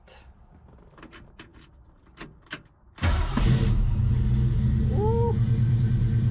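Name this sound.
car engine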